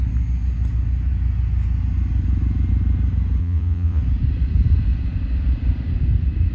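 An engine running steadily, its sound low and unchanging.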